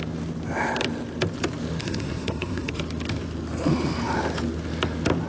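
Boiling water poured from a kettle onto a windshield frozen with liquid nitrogen: a faint splashing hiss that swells about half a second in and again about three and a half seconds in, with scattered sharp ticks.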